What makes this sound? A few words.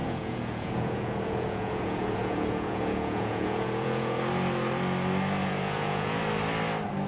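race car engine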